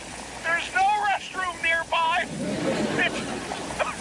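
High, strained voices calling out over storm noise of wind and rain, with a brief low rush of wind noise about three seconds in.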